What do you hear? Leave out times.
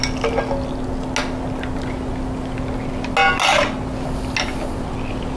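A few scattered clinks of kitchen utensils: a small metal pan and a whisk knocking against a glass bowl and a stone countertop while sauce is mixed.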